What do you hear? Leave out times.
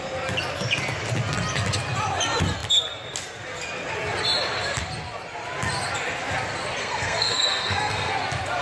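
A basketball bouncing on a hardwood court amid the echoing chatter of players and spectators in a large gym, with short high-pitched squeaks now and then.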